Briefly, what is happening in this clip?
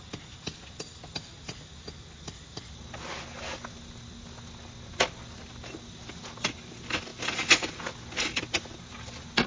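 Footsteps crunching on gravel and the clatter of folding camping furniture being handled and set down: scattered clicks and knocks of metal and wood frames, with a few louder crunchy stretches.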